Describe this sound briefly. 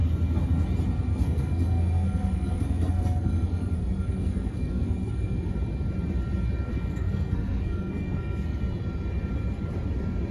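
Union Pacific diesel locomotive passing close by.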